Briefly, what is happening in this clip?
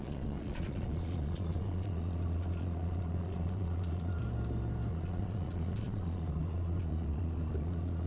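Fishing boat's engine running steadily under way, a constant low drone with a hiss of wind and water over it and scattered sharp clicks.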